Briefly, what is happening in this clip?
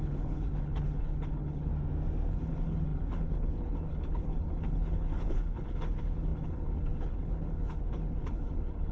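Steady low drone of a Mitsubishi Pajero Sport driving on a snow-covered road, its engine and tyre noise heard from inside the cabin.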